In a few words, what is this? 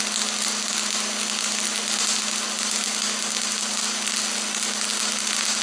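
welding arc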